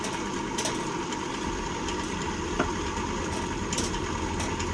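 Steady background machine hum with a held mid tone and a low drone that grows stronger about one and a half seconds in, with a few faint clicks.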